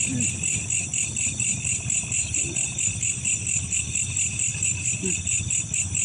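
Insects chirping in a steady, rapid pulse of high notes, several beats a second, without a break.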